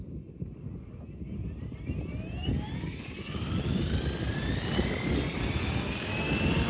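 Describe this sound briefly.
Electric OMPHOBBY M7 RC helicopter spooling up on its brushless motor, set to a 2050 rpm headspeed.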